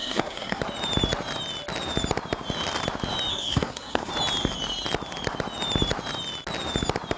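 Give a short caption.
Fireworks popping and crackling in rapid succession.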